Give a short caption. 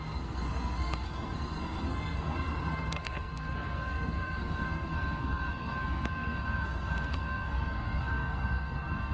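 BNSF freight train with diesel locomotives passing close by: a steady heavy rumble of engines and rolling wheels, with long high wheel squeals held over it and a few sharp clanks.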